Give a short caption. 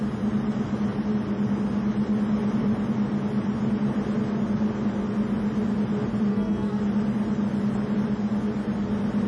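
Steady low machine hum with an even hiss beneath it, unchanging.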